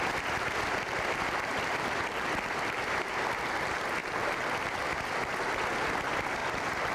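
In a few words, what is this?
applause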